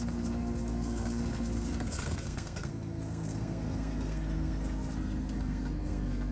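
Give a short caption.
Diesel engine of a service bus heard from inside the passenger saloon as the bus drives along, its note stepping up and down in pitch several times through the gear changes, with light rattles and knocks from the bodywork.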